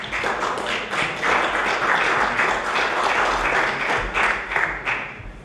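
Applause in the assembly chamber: many hands clapping for about five seconds, then dying away.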